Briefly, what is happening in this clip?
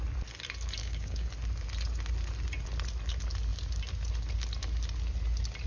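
Oat-and-potato cakes frying in hot oil in a cast-iron skillet.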